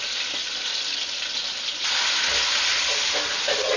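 Freshly pounded chilli paste sizzling as it is sautéed in hot oil in a wok. The sizzle gets louder about halfway through, and a metal spatula scrapes the wok as the paste is stirred near the end.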